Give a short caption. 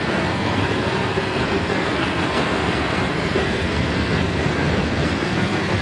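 Cars of a mixed freight train rolling past: the loud, steady noise of steel wheels running on the rails.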